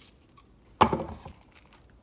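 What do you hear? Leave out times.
Packaging being opened by hand: scattered rustling, crinkling and tearing.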